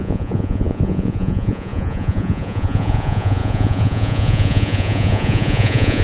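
An engine runs steadily with a low hum, and from about halfway through a rushing noise swells louder towards the end.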